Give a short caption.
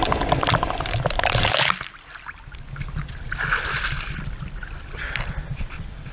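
Icy water sloshing and gurgling in a hole cut in lake ice around a person's bare legs, heard with the microphone dipping underwater.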